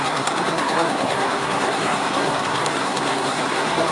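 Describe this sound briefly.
Concrete mixer running steadily, its small stationary diesel engine turning the mixing drum at an even, unchanging pace.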